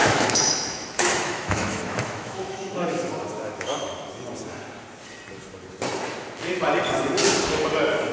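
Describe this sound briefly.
Badminton rally: sharp racket strikes on the shuttlecock, brief shoe squeaks on the hall floor and players' calls, all echoing in a large sports hall.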